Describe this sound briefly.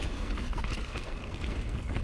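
Mountain bike descending a fast dirt trail at speed: a heavy wind rumble on the microphone over a constant rush of tyre and trail noise, broken by short knocks and rattles from the bike.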